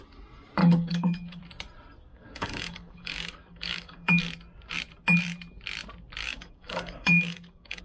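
Socket ratchet clicking in a run of short strokes, about two a second, while a cylinder head nut on a Lambretta scooter engine is run down; several strokes leave a brief metallic ring.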